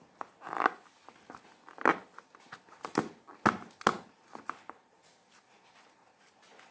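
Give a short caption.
Fingers gripping and rubbing a filled rubber balloon.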